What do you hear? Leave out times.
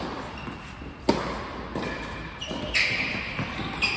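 Tennis ball being struck by rackets and bouncing on an indoor hard court during a doubles rally: several sharp pops.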